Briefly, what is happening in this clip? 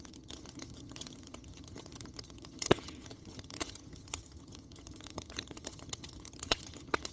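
Wood fire crackling in a fireplace: irregular sharp pops and snaps over a soft hiss, with a few louder pops.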